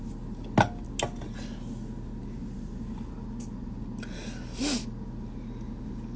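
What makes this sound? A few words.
drink can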